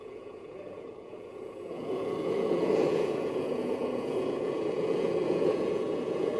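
Radio-controlled model tipper's hydraulic pump and ram running as the loaded tipper body lifts. The steady mechanical sound gets louder about one and a half seconds in and again near the end.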